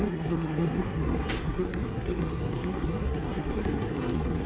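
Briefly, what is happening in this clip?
Steady rush of wind on the microphone and road rumble from a bicycle racing in a criterium, with a few sharp clicks.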